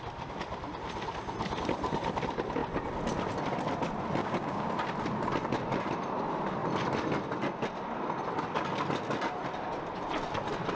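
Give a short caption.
10¼-inch-gauge miniature railway carriages rolling past close by, their wheels clicking over the rail joints.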